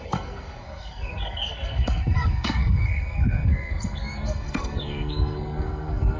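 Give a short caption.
Tennis ball struck by rackets in a rally.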